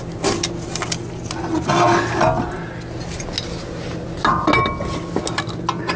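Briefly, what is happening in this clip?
Hand ratchet clicking in quick runs as the brake caliper bolts are run in, with a few separate metallic clinks of parts and tools before the runs.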